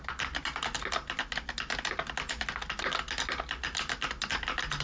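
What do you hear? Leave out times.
Continuous typing on a Whale 75 mechanical keyboard fitted with stock, unlubed Infinity key Cow UHMWPE linear switches on a brass plate with GMK keycaps: a rapid run of key clacks broken by a few brief pauses.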